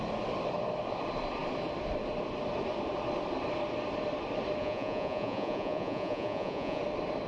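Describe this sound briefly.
Boeing KC-767's two GE CF6-80C2 turbofan engines running at taxi power as the jet rolls past close by: a steady jet roar with a whining tone over it.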